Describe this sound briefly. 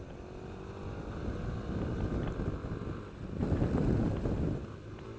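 Touring motorcycle's engine running at road speed, heard from the rider's seat along with wind and road noise.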